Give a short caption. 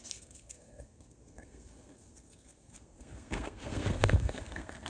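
Small paper slips rustling and crinkling as they are handled and unfolded.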